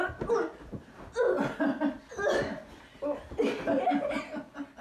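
People laughing and giggling in short bursts during a pillow fight, with a quick run of 'ha-ha' pulses about three and a half seconds in, and soft thumps of pillows being swung and landing.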